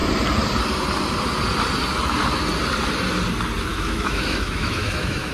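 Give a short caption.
Wind buffeting the phone's microphone, a steady rushing over a low engine rumble from the idling trucks in the yard.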